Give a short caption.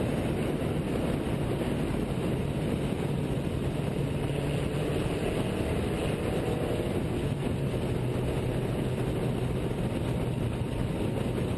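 Riley 12/4 Special's four-cylinder engine at racing speed.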